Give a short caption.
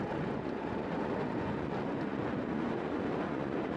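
Racing kart engine running at speed, heard from an onboard camera and largely covered by heavy wind noise on the microphone; a faint engine note rises and falls as the kart goes through the corners.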